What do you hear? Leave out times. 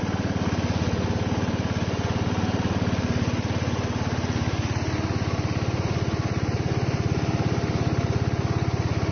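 Small engine of a garden-tractor mud romper running hard at a steady throttle while its rear tire churns through wet mud and slush.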